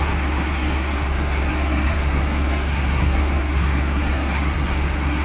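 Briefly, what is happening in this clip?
Heavy truck engine idling steadily with a low, even rumble.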